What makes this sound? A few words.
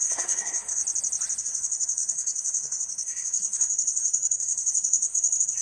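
insects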